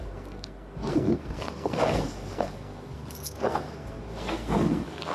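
Supernet cotton saree cloth rustling and swishing as it is handled and unfolded, in short strokes about once a second, over a low steady hum.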